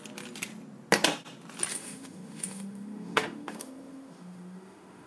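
Small hard objects clicking and clattering as a hand rummages through a pencil case and sets things down on a wooden desk: a string of sharp knocks, the loudest about a second in and again past the three-second mark.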